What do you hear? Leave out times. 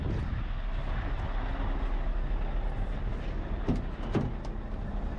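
Heavy truck noise: a steady engine and road rumble.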